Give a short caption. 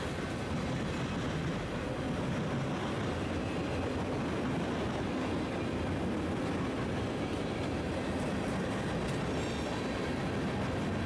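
Freight train's tank cars and covered hoppers rolling past close by, their steel wheels running on the rails in a loud, steady din.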